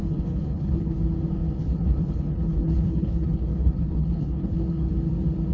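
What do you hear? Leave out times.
Airbus A320 cabin noise from a window seat: a steady low rumble with a steady hum running through it, and a couple of faint clicks.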